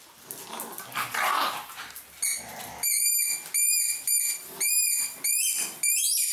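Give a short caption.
A dog's squeaky ball squeaking over and over as it is chewed.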